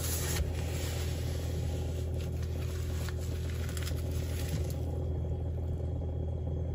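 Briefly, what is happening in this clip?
A cloth wiping and rubbing across the plastic floor of a freezer compartment, with a few light knocks, over a steady low hum.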